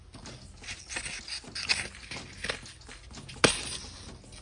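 Paper scratch-off lottery tickets being handled and moved on a tabletop: soft rustling and light scrapes, with one sharp tap about three and a half seconds in.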